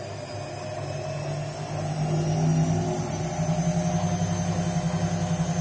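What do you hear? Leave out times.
Front-loading washing machine spinning up in two stages.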